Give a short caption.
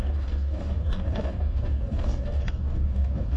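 Wind rumbling on the microphone of a moving bicycle, with scattered clicks and rattles from the bike rolling over flagstone paving.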